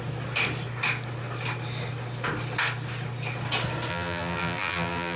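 A handful of light knocks and clunks, spaced a second or more apart, as plastic cleaning and spray bottles are handled and bumped against the floor and cabinet, over a steady low hum.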